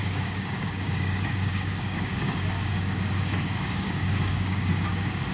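Corn harvester's engine running steadily under load while it works through dry corn stalks: a constant low engine hum over a steady mechanical hiss.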